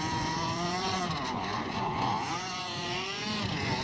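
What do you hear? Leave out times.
Radio-controlled jet boat's motor running hard, its pitch dropping and climbing again as the throttle is worked through turns.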